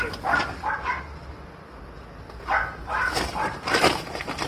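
A dog giving short, sharp cries in two bunches: one lasting about a second at the start, then more from a little under three seconds in, with a quiet spell between.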